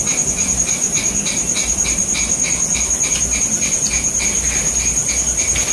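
Crickets chirping: a steady high, finely pulsing trill with a second, lower chirp repeating about four times a second, over a low background rumble.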